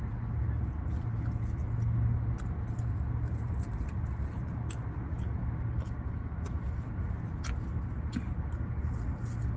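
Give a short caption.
Steady low hum heard inside a parked car's cabin, typical of the engine idling with the climate fan running. Scattered small clicks and rustles of eating from a takeout container are heard over it.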